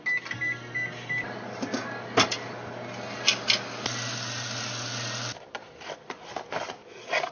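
Microwave oven keypad beeps four times, then the oven runs with a steady low hum that stops suddenly about 5.2 seconds in. A rushing, hissing noise joins the hum for its last second or so, and light clicks and knocks of dishes and packaging being handled come and go.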